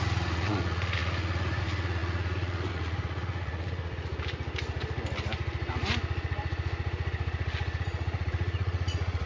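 Motor scooter engine idling steadily, with a few light clicks and knocks around the middle.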